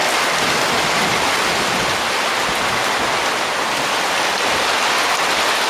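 Heavy driving rain pouring down in a dense, steady hiss. A low rumble joins near the end.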